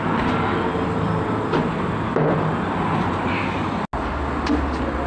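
Dull knocks of Samarkand bread dough rounds being slapped onto the hot inner clay wall of a tandoor with a cushioned pad: four in all, the second and last the loudest.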